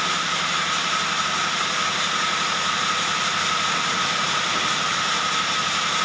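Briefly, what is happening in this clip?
Large sawmill band saw running steadily while a log is ripped lengthwise into a slab: a continuous machine drone with a steady whine.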